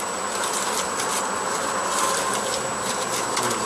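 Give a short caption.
Aluminium foil crinkling and crackling in the hands as it is bent and squeezed into a drain chute, in many small, irregular crackles.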